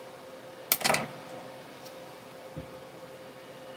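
A sharp click and a brief crisp rustle about a second in, from hands working a small paper model part, then a soft thump near the end, over a faint steady hum.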